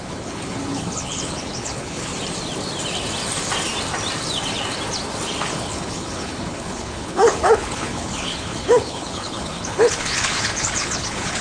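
An animal calling four times in short, loud bursts, two close together and then two more spaced about a second apart, over a steady background hiss.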